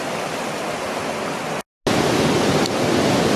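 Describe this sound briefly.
Shallow stream water flowing, a steady rush.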